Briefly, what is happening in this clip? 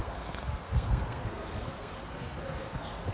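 Steady, faint, high-pitched chirring of insects, with irregular low rumbles and thumps.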